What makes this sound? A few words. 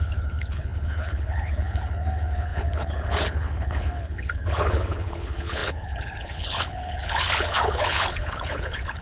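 water splashing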